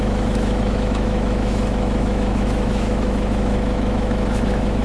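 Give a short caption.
A vehicle engine idling steadily, a constant low hum with an even drone above it.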